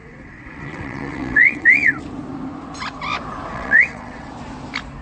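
Short whistles traded back and forth with a pet parrot: three clear whistles. The first and last slide upward, and the middle one rises and then falls.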